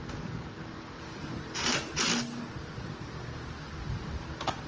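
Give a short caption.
Electric fan blowing steadily.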